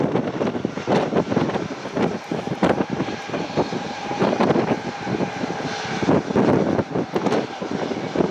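Airbus A320 airliner's twin jet engines and airframe as it comes in low over the runway to land. The sound is a loud, uneven rushing noise that surges irregularly.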